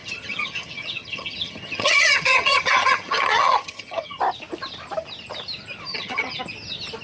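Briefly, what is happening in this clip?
Flock of hens and roosters clucking and giving many short high chirps as they feed.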